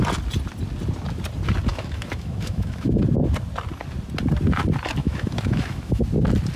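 Footsteps on a gravelly dirt path, irregular steps with a louder thud about three seconds in.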